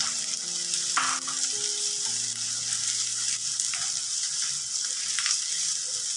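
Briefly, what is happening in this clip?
Chopped onions sizzling in hot oil in a kadhai, stirred with a wooden spatula that scrapes the pan a few times.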